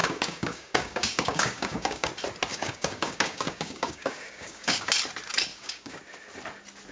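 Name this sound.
footsteps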